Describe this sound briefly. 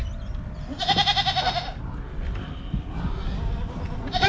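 A goat bleating.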